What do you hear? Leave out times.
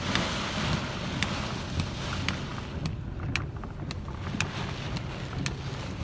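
Heavy rainstorm heard from a vehicle in traffic: a steady low engine hum under a constant hiss of rain, with many sharp ticks of drops striking the glass.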